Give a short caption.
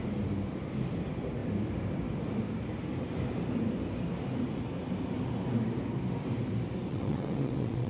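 Berlin U-Bahn train running along an underground station platform and on toward the tunnel, a steady loud rumble of wheels on rails and traction motors.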